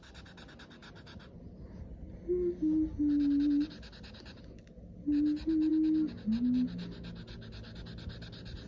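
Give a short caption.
A person humming short phrases of a tune, four brief bursts with pauses between, the pitch stepping up and down. Faint rubbing fills the gaps.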